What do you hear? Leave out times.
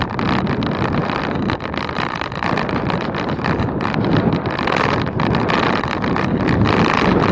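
Wind rushing over the microphone on a moving road bike, a steady loud noise.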